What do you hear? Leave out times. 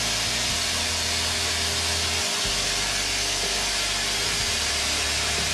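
PlasmaCAM CNC plasma torch cutting metal plate: a steady hiss of the arc and cutting air.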